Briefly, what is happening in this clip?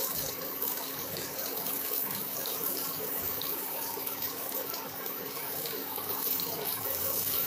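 Masala-coated elephant foot yam slices sizzling faintly in shallow oil in a nonstick pan, a steady crackling hiss from gentle frying on low heat.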